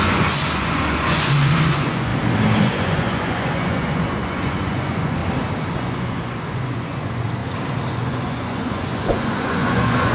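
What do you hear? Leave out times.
Road traffic: the steady noise of passing vehicles.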